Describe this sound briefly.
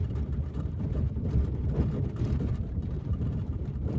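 A car driving slowly along rough town streets, heard from inside the cabin: a steady low engine and tyre rumble with scattered small knocks and rattles from the uneven road surface.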